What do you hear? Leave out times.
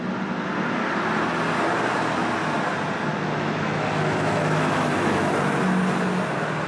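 Background traffic noise: a steady low engine hum under a broad rushing sound, growing gradually louder.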